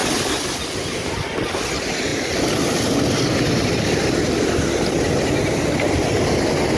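Storm waves breaking and churning against a sea wall at high tide, a continuous rumbling wash of surf mixed with wind buffeting the microphone; it grows a little louder about two and a half seconds in.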